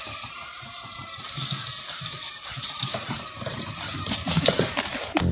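A dog's claws clicking and scrabbling on a hard floor as it walks and runs. Near the end a small dog starts a low growl.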